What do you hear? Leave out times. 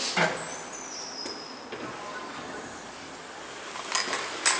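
Inside a Kone EcoDisc elevator car with its doors shut: quiet.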